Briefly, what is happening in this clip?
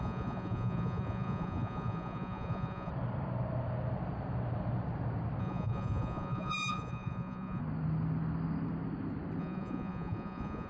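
Road traffic noise.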